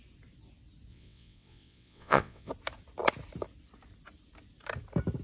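Sharp plastic clicks and knocks from handling a mini gasoline chainsaw's plastic top cover as it is put back over the air filter. After a quiet start there are a few separate clicks from about two seconds in.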